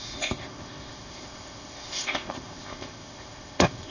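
Skateboard knocking against the sidewalk's curb edge: a few short knocks, the sharpest near the end.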